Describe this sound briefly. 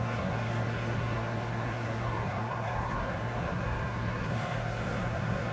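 Grasshopper 718 zero-turn riding mower's engine running steadily as the mower drives across the grass, with a whine that fades in and out.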